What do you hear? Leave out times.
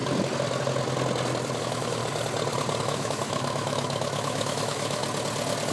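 Ferguson tractor engine running on TVO (tractor vaporising oil), with a steady low engine note.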